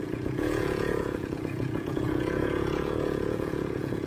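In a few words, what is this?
motorcycle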